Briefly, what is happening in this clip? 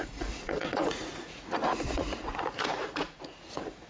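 Alligator-clip test leads being handled and clipped onto a coiled nichrome-wire resistor: a scatter of small sharp clicks and light scrapes.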